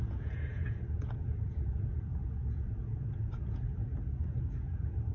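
A steady low hum with faint scrapes and clicks of a metal fork stirring a thick cornstarch-and-water mix in a plastic cup.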